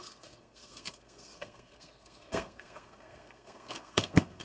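Light handling clicks and clacks of metal hardware, ending in two sharp clunks near the end as an RV's exterior door latch is worked.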